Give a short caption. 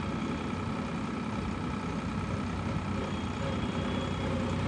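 Farmtrac 60 tractor's three-cylinder diesel engine running steadily while the tractor drives along.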